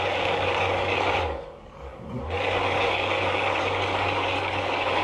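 Small electric motor of a home-built model street sweeper switched on and running with a steady whir; it cuts out about one and a half seconds in and starts again about a second later.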